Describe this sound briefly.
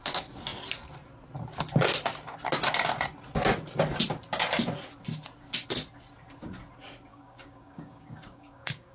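Mahjong tiles and plastic chips clacking.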